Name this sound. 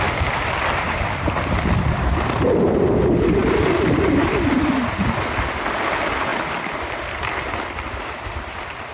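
skis on snow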